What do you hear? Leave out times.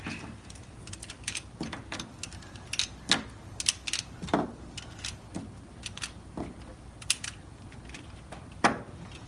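Irregular clicks and clacks of LEGO robot parts and attachments being handled, fitted and set down on the table, over a steady low hum.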